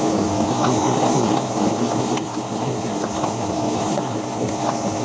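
Steady rushing of a muddy river swollen by flood water, with a few sharp clicks or knocks over it.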